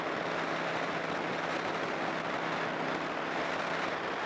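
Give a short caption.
A car driving at steady speed.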